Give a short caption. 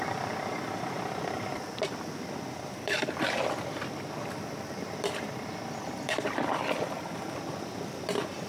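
A wooden spatula stirring chopped raw jackfruit in a large aluminium cooking pot, knocking against the pot about a dozen times at irregular intervals, some knocks ringing briefly.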